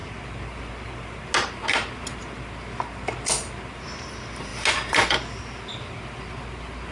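Steel scissors handled on a wooden desk, snipping yarn and being picked up and set down: a few sharp clicks, a pair about a second in, one in the middle, and another pair about four and a half seconds in, over a low room hum.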